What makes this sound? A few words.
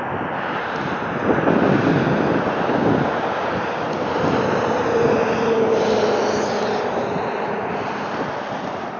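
vehicle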